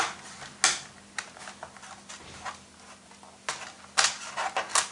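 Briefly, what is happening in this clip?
Irregular small clicks and taps, some in quick clusters, of hands refitting a laptop's plastic bottom cover and handling its small screws.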